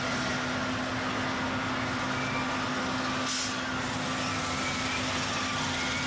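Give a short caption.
Heavy off-highway dump trucks (Caterpillar 769C) running their diesel engines as they haul loads of rock, with a steady high whine over the engine note.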